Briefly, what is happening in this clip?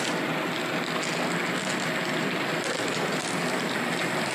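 Model train of Union Pacific DD35 locomotives and Pacific Fruit Express reefer cars running along the track: a steady rolling rumble with scattered small clicks, growing louder as the train passes close by.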